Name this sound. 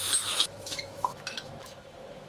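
cutting torch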